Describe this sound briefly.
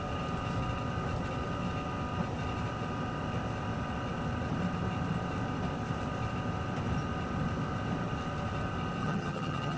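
JR Shikoku 2000 series diesel railcar running at a steady speed, heard from inside the car: a constant low rumble with several steady whining tones held above it.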